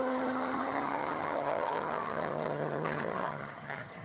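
Sports-car engines heard from trackside. A Porsche Cayman's flat-six holds a steady note as it pulls away through a corner, over tyre noise. About halfway through, other cars' engine notes take over and step down in pitch, with a brief knock, and a lower engine note comes in near the end.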